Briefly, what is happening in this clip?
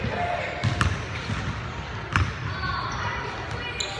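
Pickup basketball in a large gym: a basketball bouncing on the hardwood floor in repeated sharp knocks, short high sneaker squeaks, and indistinct players' voices, all echoing in the hall.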